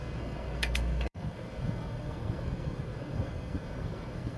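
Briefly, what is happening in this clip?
Small plastic toy-house parts being handled and fitted together, giving a few sharp light clicks, over a steady low background hum.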